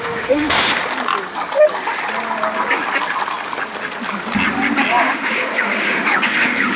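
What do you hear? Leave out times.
Waterfowl calling: ducks quacking and geese honking.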